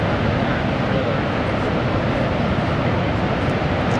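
Steady rush of water from the Horseshoe Falls at Niagara, a continuous even roar without breaks.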